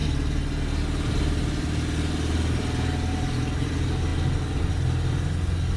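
Fiat 600's rear-mounted four-cylinder engine running steadily while the car is driven, heard from inside the small cabin along with road noise.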